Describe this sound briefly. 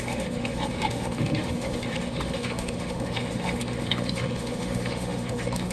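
Water pouring from the air-driven jet lifter outlet of a corner matten (Hamburg matten) sponge filter and splashing onto the aquarium's surface. It is a steady trickle with small bubbly ticks, over a steady low hum.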